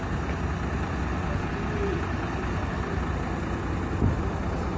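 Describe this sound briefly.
Car engine idling steadily.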